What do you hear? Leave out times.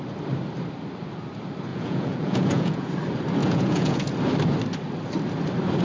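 Storm wind and heavy rain battering a moving car, heard from inside the cabin, with rain ticking on the glass.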